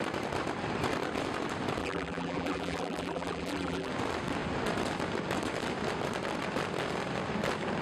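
Aerial fireworks going off in a dense, continuous barrage of bangs and crackling.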